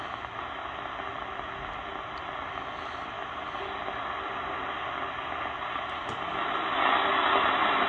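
Static and hiss from a Malahit-clone DSP SDR's speaker as it is tuned across the 49 m shortwave band, with no clear station coming through. The hiss grows louder about six and a half seconds in.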